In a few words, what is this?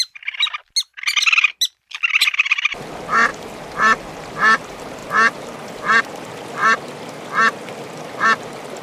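animals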